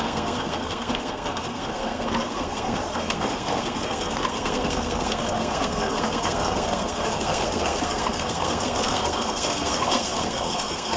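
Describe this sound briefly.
A Garrett steam tractor approaching.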